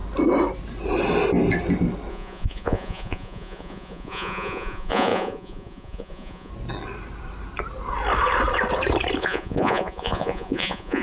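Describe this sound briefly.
Close-miked slurping, sipping and swallowing of a drink, with wet mouth clicks coming in irregular bursts.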